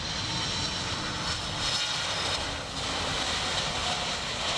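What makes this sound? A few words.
jet engine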